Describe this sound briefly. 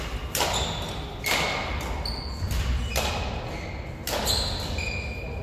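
Badminton play in a large sports hall: a steady run of sharp racket strikes on the shuttlecock, mixed with short high squeaks of court shoes on the floor.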